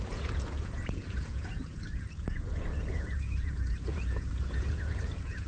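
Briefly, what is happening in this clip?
Seawater sloshing and gurgling in the gaps between concrete tetrapods, over a steady low rumble of wind on the microphone.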